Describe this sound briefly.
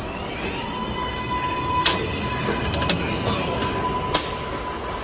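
An R142A subway train running, heard from inside the car: a steady rumble of wheels on rail.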